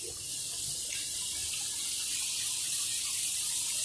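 Wonton skins deep-frying in hot oil in a wok: a steady sizzling hiss with a few faint crackles.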